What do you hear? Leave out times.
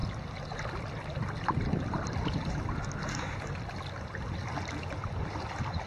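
Shallow river water running over a gravel bed.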